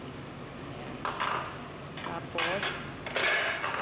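Chopped onions, tomatoes and carrots frying in oil in a stainless steel pot, a steady sizzle, as a handful of fresh coriander leaves goes in. Three louder bursts of sizzling and clatter come about a second in, past halfway and near the end; the last is the loudest.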